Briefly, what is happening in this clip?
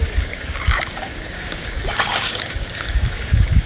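Fish splashing and swirling at the surface of a pond.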